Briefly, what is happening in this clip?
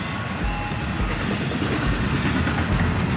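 Freight train rolling past: a steady rumble of wagons with a regular clickety-clack of wheels over the rail joints.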